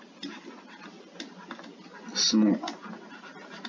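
A stylus tapping and scratching faintly on a tablet screen while handwriting, in scattered small clicks. About two and a half seconds in, a brief vocal sound, a short voiced noise from the writer, is the loudest thing.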